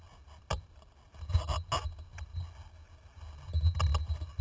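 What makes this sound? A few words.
wind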